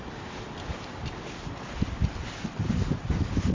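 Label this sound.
wind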